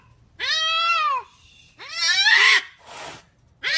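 A cat meowing over and over in long, drawn-out meows that rise and fall in pitch. The meow about two seconds in is rougher and raspier, with a short breathy sound after it.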